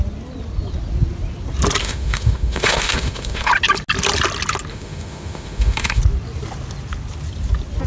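A small freshly caught fish flapping in shallow water inside a plastic bucket, sloshing and splashing in short bursts, the longest and loudest in the middle.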